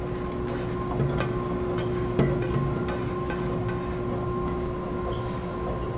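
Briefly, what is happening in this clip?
Bakery production machinery running with a steady hum.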